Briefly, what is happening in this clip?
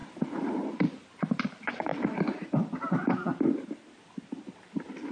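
Close scratching and rustling with many sharp clicks and taps.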